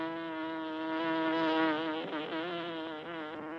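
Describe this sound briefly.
Honey bees buzzing in several separate recordings cut together.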